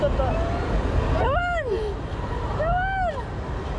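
Steady rush of water and echoing hall noise in an indoor water park. Over it a child's voice calls out three times, about a second and a half apart, each a drawn-out high cry that rises and then falls in pitch.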